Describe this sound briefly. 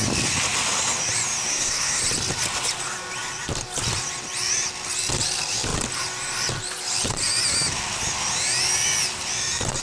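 Xray XB2 2WD buggy's 13.5-turn stock brushless motor and drivetrain whining up and down in pitch with the throttle, heard from a camera mounted on the car. Tyre rumble on the carpet track, with many sharp knocks from bumps and landings.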